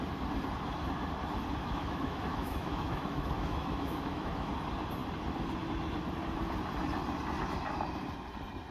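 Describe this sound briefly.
Express passenger train hauled by a WAP-4 electric locomotive passing at speed without stopping.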